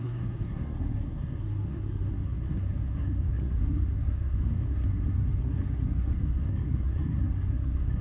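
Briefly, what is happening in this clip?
Fiat Ducato van's engine idling steadily, heard from inside the cab.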